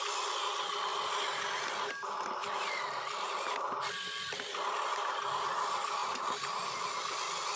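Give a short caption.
Steady whine of a radio-controlled model dump truck's small electric motor and gearbox as it drives.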